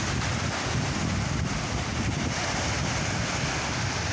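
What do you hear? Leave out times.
Wind buffeting the microphone: a steady, rushing rumble of noise with no pauses.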